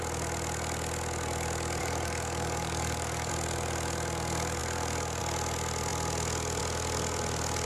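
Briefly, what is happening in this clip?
Fordson New Performance Super Major's four-cylinder diesel engine running steadily under load while pulling a plough.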